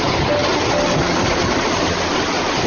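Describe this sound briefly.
Waterfall pouring onto rocks: a steady rush of falling and splashing water.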